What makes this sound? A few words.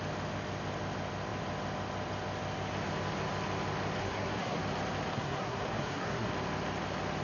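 wood chipper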